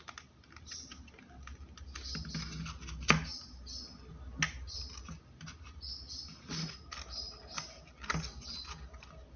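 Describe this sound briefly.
Small irregular clicks, taps and scratches of stiff printed paper parts being handled, pressed together and glued with a needle-tip plastic glue bottle.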